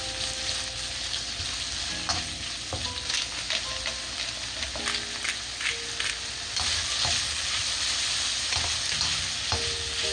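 Sliced peppers, onion, mushrooms, ham and sausage sizzling in olive oil in a nonstick wok as they are stir-fried, with a steady hiss and frequent short clicks and scrapes of a wooden spatula against the pan.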